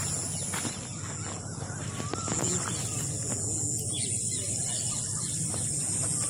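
Steady high-pitched chirring of insects in the grass, with one sharp click about two seconds in.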